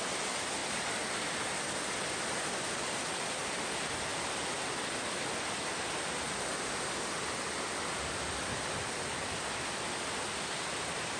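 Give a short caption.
Steady rushing of water flowing over rocks in a shallow river, an even hiss that holds the same level throughout.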